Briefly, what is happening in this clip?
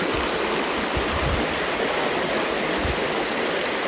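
Steady rush of a shallow, muddy stream flowing around a man wading waist-deep with a bamboo-poled scoop net.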